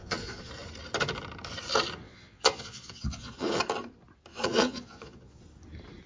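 A plastic model car interior tub with a roll cage handled and shifted on a wooden tabletop: faint, intermittent rubbing and scraping, a handful of short scuffs.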